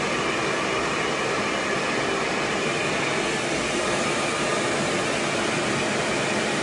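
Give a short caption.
Handheld hair dryer running steadily, a constant rush of air with a faint motor whine, blowing into a section of hair held up on a round brush.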